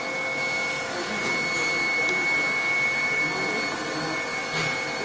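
Steady machine hum with a constant thin, high-pitched whine over it.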